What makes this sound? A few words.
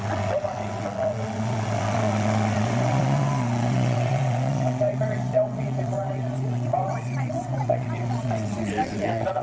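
car engine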